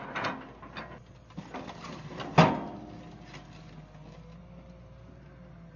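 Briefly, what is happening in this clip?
Excavator demolition grapple crunching and tearing a scrap car's sheet metal.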